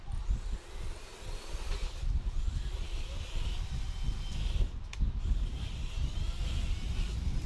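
Wind buffeting the microphone in an uneven, gusting rumble. A fainter hiss with wavering whines rises over it through the middle, and there is a sharp snap about four and a half seconds in.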